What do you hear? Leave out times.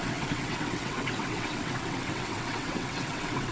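Wetland ambience: a steady high-pitched insect drone that pulses on and off.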